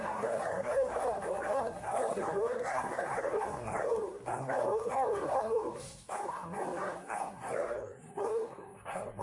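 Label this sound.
dogs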